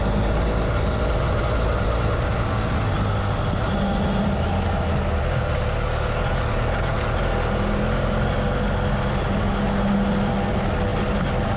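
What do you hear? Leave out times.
Adventure motorcycle engine running while riding a dirt road, at a steady level throughout.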